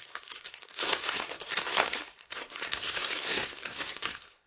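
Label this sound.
plastic bag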